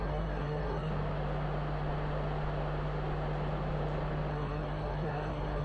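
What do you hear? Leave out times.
Steady room background noise.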